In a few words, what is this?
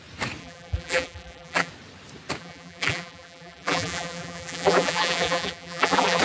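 hoe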